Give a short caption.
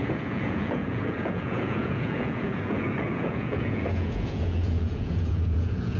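Passenger train cars rolling past, their wheels clicking over rail joints.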